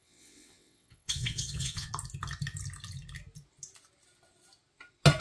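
Thin, watery cheese sauce and macaroni pouring and plopping out of a tin into a stainless steel saucepan for about two seconds. Near the end comes a single sharp metallic knock with a brief ring as the tin is knocked against the pan.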